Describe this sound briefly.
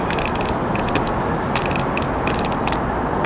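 Approaching New York City subway train.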